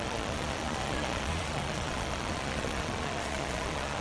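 Steady rushing wash of splashing water from swimmers doing lengths in an indoor pool.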